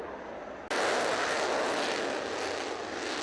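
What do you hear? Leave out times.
Mitsubishi F-2's F110 turbofan jet noise in afterburner.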